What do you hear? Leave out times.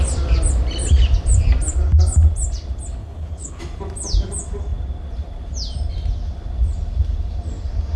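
Several birds chirping and calling in a busy chorus of short, high notes.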